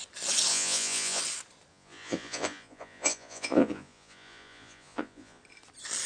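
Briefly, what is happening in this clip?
Aerosol cleaner sprayed in three hissing bursts to degrease a chainsaw engine and clutch. Between the bursts a shop towel rubs and small metal parts clink.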